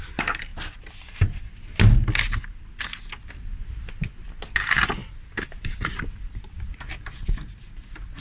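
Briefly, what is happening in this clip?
Irregular rustling and scraping handling noises in bouts.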